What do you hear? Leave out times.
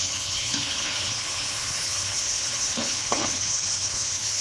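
Chicken pieces and prawns sizzling in oil in a wok, the sizzle growing louder as the pan heats, while a spatula stirs them.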